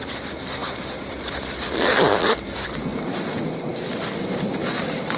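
A winter jacket's zipper pulled shut in one short stroke about one and a half seconds in. Later, faint crunching footsteps in snow, with a sharper crunch near the end.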